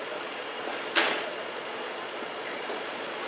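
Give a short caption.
Class 50 steam locomotive standing in steam on a slowly turning turntable, with a steady hiss of escaping steam.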